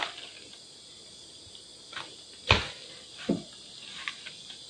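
Steady high-pitched insect hiss with a few scattered sharp knocks, the loudest about two and a half seconds in, typical of work on a wooden pole platform.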